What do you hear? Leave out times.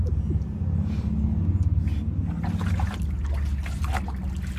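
Pug growling low and continuously at a toy shark in the water, a sign of play aggression.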